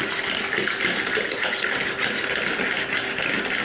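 A hand whisk beating eggs in a plastic bowl, the wires clicking against the bowl's side several times a second in a quick, steady rhythm.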